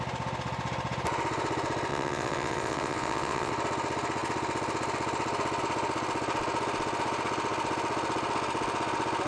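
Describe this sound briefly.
Portable band sawmill's petrol engine running steadily.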